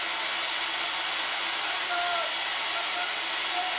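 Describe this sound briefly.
JNR Class 8620 steam locomotive No. 58654 hissing steadily as steam escapes.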